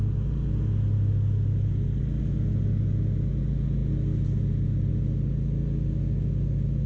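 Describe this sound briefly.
Zero-turn riding mower's engine running steadily at mowing throttle, an even, unchanging hum.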